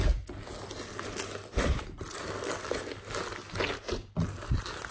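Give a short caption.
Slime mixed with foam beads and glitter being squished and kneaded by hand, making irregular crackling and popping.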